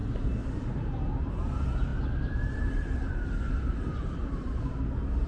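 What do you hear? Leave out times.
An emergency vehicle siren wailing slowly.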